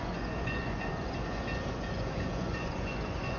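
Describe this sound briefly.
Challenger steam locomotive approaching in the distance.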